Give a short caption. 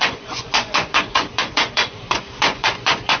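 Metal spatula rapidly chopping and tossing chicken pieces on a flat steel griddle.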